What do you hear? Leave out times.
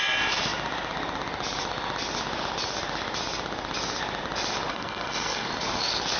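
Aerosol spray paint can hissing in repeated short bursts as a tube-frame aircraft control surface is sprayed.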